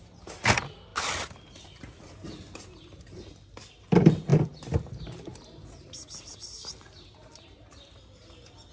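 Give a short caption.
Plastic food trays set down and handled on concrete pavement.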